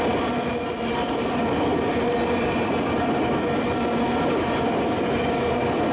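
Freight train's enclosed autorack cars rolling past: a steady rumble and rattle of steel wheels on the rails, with brief high squeals near the start and again about four and a half seconds in.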